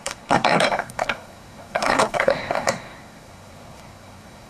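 Clicks and light clatter of small cosmetic items, such as brushes and compacts, being handled, in a few short bursts over the first three seconds.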